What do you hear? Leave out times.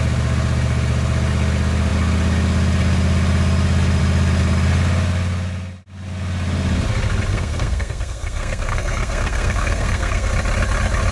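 Chevrolet 350 small-block V8 running steadily.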